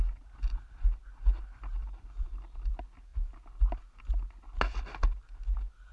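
Footsteps on a dirt and gravel road at a steady walking pace, about two steps a second, each step also thumping through the body-worn camera. A short, louder scrape about four and a half seconds in.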